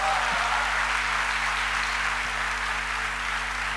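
Large audience applauding, a steady wash of clapping that swells in and holds.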